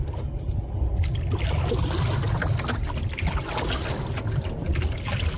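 Wind buffeting the microphone as a low, steady rumble, with water splashing and lapping against the canoe's hull in irregular crackles.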